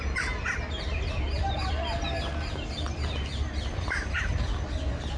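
Many birds calling and chattering at once in quick, short falling notes, with two louder, sharper calls, one about half a second in and one about three-quarters of the way through, over a steady low rumble.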